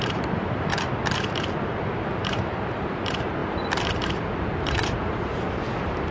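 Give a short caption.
Steady rushing roar of a large waterfall.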